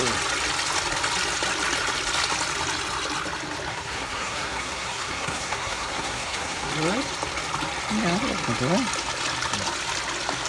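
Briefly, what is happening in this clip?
Steady trickle of running water into a garden pond.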